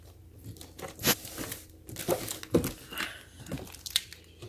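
Hands gripping and turning a shrink-wrapped cardboard box: irregular crinkles and crackles of the plastic wrap, with a few sharp taps.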